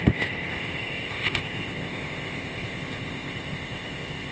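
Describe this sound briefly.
Steady drone of a small jump plane's engine and propeller, heard from inside the cabin.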